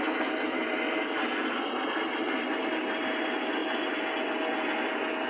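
Metal lathe running while a large twist drill bores into a spinning metal spacer: a steady machine whir with a constant hum under it.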